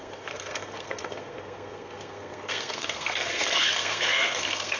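Chả lá lốt, meat rolls wrapped in betel leaves, frying in hot oil in a pan. After a few faint clicks, a sizzle starts about two and a half seconds in and swells.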